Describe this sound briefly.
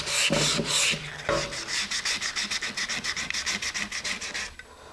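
Rough sandpaper rubbed by hand along the fin root edges of a fiberglass rocket body tube, in rapid back-and-forth strokes that roughen the surface so epoxy will grip.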